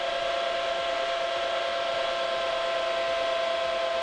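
Cooling fans of a running IBM System x3950 rack server: a loud, steady whir with several steady whining tones over it. The fans are still at the raised speed the server runs them at with one power supply failed, which makes it a lot noisier.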